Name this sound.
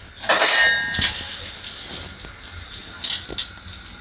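stirring seeds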